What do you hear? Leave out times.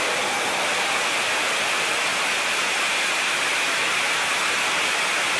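General Electric F101 turbofan running.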